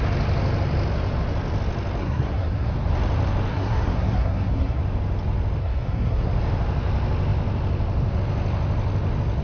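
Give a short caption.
Steady low rumble of city street traffic, with a few faint knocks now and then.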